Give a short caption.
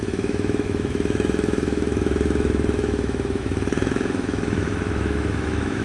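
Small single-cylinder engine of a homemade mini bike, a Predator 6.5 hp, running as the bike is ridden, its pitch rising and falling with the throttle.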